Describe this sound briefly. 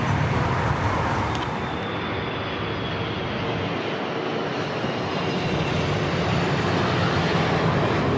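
Twin-engine jet airliner's turbofan engines spooling up.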